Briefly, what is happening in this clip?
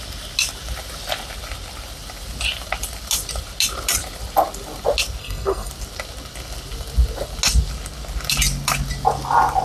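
A metal spoon tapping and scraping against a bowl and a clay cooking pot as ginger-garlic paste is added to hot oil and worked with a wooden spoon, in scattered sharp clinks.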